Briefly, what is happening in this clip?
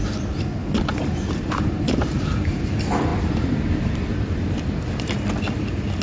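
A small metal hand weeder scratching and prying at hard-packed potting soil in a plastic tub to loosen it, giving scattered scrapes and clicks. A low steady hum runs underneath.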